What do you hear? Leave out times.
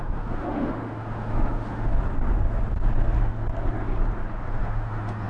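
Jet engines of a departing Boeing 787 Dreamliner running overhead as a steady roar, mixed with gusty wind buffeting the microphone.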